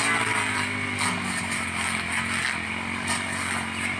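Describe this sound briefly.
A small engine running steadily, unseen in the picture.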